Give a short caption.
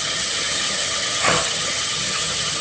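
Chicken breast strips and onion sizzling as they fry in a pot, with a spatula stirring and now and then knocking against the pot.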